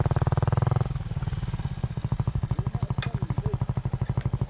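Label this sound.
motorcycle engine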